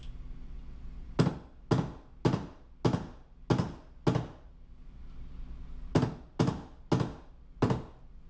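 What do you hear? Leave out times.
Rubber mallet tapping the electric motor of a Johnson Evinrude FasTrak power tilt/trim unit to break it free of the housing, where it has sat stuck a long while.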